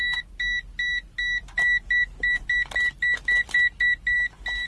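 Chauvin Arnoux CA5215 multimeter's buzzer in non-contact voltage (NCV) mode, giving short high-pitched beeps about four times a second. This is the alert that it senses a live (hot) wire nearby. A few faint clicks come between the beeps.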